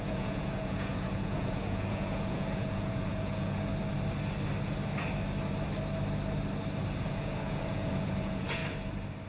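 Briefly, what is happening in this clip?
Industrial laundry machinery running with a steady hum and a faint high whine, with a few sharp clicks.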